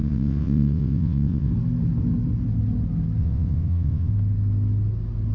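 A vehicle engine running steadily at low revs, a deep even drone that eases slightly about four and a half seconds in.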